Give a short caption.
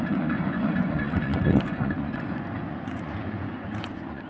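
A steam locomotive hauling a freight train, running steadily with the dense noise of its exhaust and rolling wagons.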